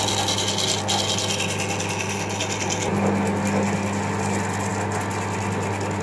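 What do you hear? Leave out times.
Wood lathe running with a steady motor hum while a hand-held gouge cuts the skin off a pineapple spinning on it.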